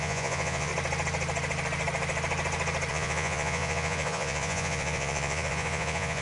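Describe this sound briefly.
Small two-bladed piston helicopter idling on the ground, its engine and main rotor running steadily.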